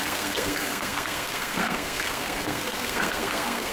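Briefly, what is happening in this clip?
Hot oil sizzling and crackling as peanut cookies deep-fry.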